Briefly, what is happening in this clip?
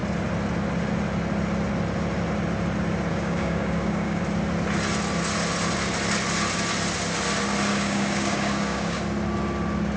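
A work truck's engine running steadily.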